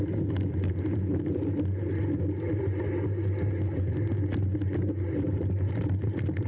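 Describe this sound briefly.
Steady low drone of a moving road vehicle, with a light jingling rattle over it.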